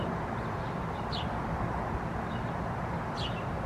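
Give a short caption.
A bird chirping.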